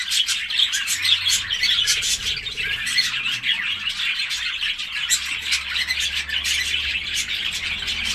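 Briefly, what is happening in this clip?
A flock of budgerigars chattering: many warbling and chirping calls overlapping in a dense, unbroken stream. It is the kind of budgie chatter played to stimulate budgies to breed.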